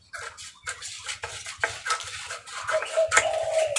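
Scissors snipping and stiff brown kraft paper from an old cement sack crinkling as it is cut and handled, a run of short crisp cuts and rustles. A short drawn-out call sounds about three seconds in.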